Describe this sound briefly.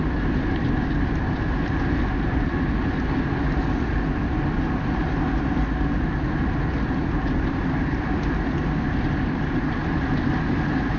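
Steady, loud wind rush and road noise from a road bike ridden at race speed, its tyres humming on the pavement, picked up by a camera riding along with the bike.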